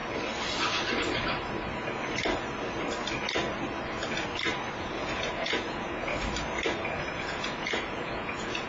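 A split-flap clock's flaps flipping over, a faint click about every second, six in a row from about two and a half seconds in. The clock is stepping forward minute by minute to catch up to the correct time after being unplugged, driven by its battery-backed real-time clock circuit.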